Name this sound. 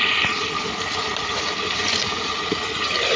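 frying oil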